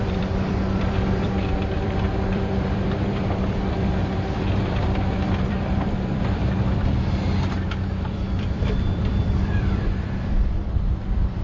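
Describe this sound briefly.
Fendt 724 Vario tractor's six-cylinder diesel engine running steadily under load as it pulls a six-furrow reversible plough through the ground.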